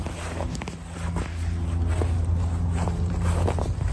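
Footsteps on grass: irregular soft steps and light knocks over a steady low rumble.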